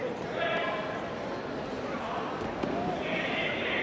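Indistinct voices calling out and chattering, echoing in a large sports hall, with a few faint thumps.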